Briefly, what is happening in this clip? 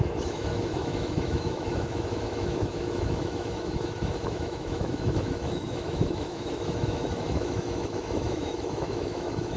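Toshiba split air conditioner's outdoor unit running steadily while it takes an R22 refill: a constant compressor and fan hum with a couple of held tones.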